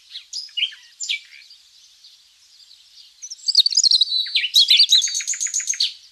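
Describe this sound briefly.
A small songbird singing in separate phrases of quick chirps and fast, even trills.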